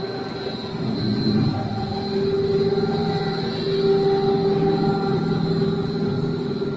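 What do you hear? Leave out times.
Twin-screw rubber sheeter running, its electric gear motor and rolls giving a steady mechanical hum with a thin high whine on top.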